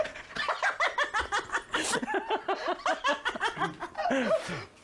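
Two men laughing hard, a long run of quick ha-ha bursts that dies away about four and a half seconds in.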